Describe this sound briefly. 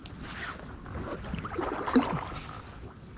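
Wind rumbling on the microphone and water lapping against a plastic kayak hull, with a few knocks.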